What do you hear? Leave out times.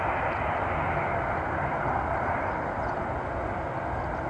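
Jet airliner engines running, a steady rushing noise over a low rumble.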